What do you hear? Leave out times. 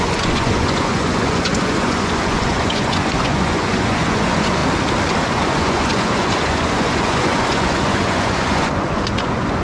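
Steady rush of a mountain creek's flowing water, with scattered sharp clicks over it.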